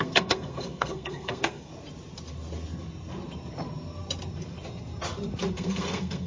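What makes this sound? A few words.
lathe setup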